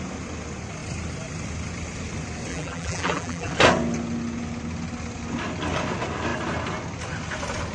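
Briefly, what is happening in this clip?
Diesel engines of a Sonalika Tiger 50 DI tractor and a JCB excavator running steadily while the excavator works.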